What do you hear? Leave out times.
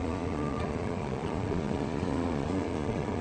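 Heavy harvesting machinery running steadily, a deep, continuous engine drone with a few steady tones over it.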